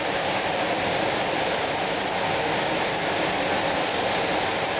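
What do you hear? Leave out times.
Steady, unbroken hiss of compressed-air spray guns applying spray-on chrome.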